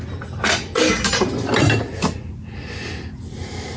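Old steel hand tools clanking against each other as they are rummaged through in a cardboard box, four or five sharp clanks in the first two and a half seconds, then quieter.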